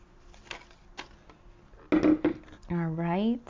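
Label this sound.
paper slips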